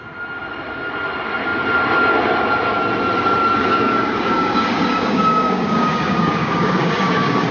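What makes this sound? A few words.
jet airliner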